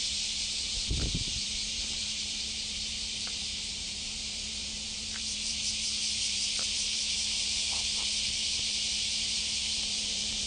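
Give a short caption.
Steady, high-pitched insect chorus with a fine pulsing texture.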